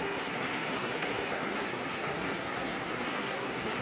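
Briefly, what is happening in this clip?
Whitewater rapids rushing over river boulders: a steady, even roar of water.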